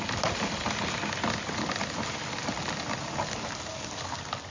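Clearock 40-litre manual push sweeper pushed over concrete, its rotating side brushes scraping and sweeping grit with a steady crackling hiss. A sharp click about half a second in.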